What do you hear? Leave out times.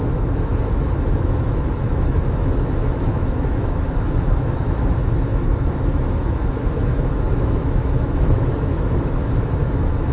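Car driving on a road: a steady low engine hum and tyre rumble.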